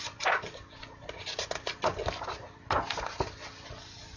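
Paper pages of a large colouring book being turned and handled: a series of rustles and flaps, the loudest about half a second in.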